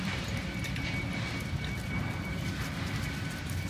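Chalo Sulky FireAnt dog-drawn tricycle rolling along a sandy dirt trail: a steady rumble of tyres and frame with small clicks and rattles scattered through it, and a thin steady high tone running underneath.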